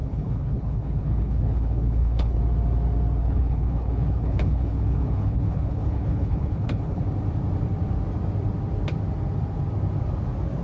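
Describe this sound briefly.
Semi truck's diesel engine droning steadily inside the cab at highway speed, with constant road noise and a few faint sharp clicks now and then.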